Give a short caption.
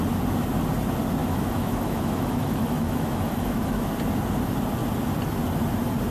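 Steady low road and engine rumble of a car driving at motorway speed, heard from inside the cabin.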